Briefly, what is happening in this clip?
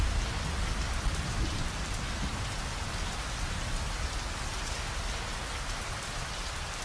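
Heavy, steady rain with deep rolling thunder rumbling underneath.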